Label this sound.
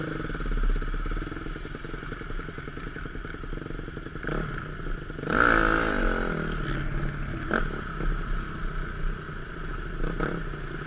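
dirt bike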